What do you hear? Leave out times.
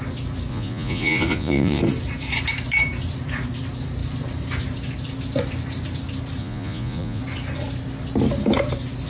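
A glass measuring cup and a ceramic mug clink and knock against each other and the countertop.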